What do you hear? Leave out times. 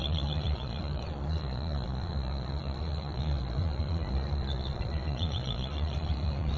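Outdoor ambience: a steady low rumble, a thin steady high tone, and scattered short bird chirps now and then.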